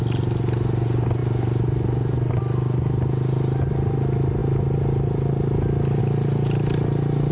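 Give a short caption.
Honda Monkey 125's single-cylinder four-stroke engine running while ridden in town traffic.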